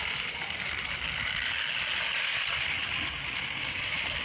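Battery-powered TrackMaster Winged Thomas toy engine running along plastic track pulling two coaches: a steady motor whir with wheel rattle that swells about halfway through, then fades as the train moves away.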